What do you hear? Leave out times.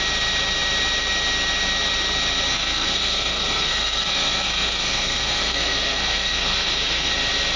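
Blade 450 3D electric RC helicopter spooling up on the ground.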